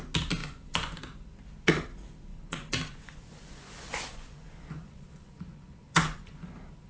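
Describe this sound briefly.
Computer keyboard being typed in short bursts of keystrokes separated by pauses, as brief commands are entered one after another. A faint steady low hum runs underneath.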